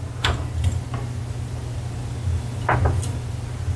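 A few light knocks and clicks of things being picked up and handled on a stainless steel workbench, the loudest a little under three seconds in, over a steady low hum.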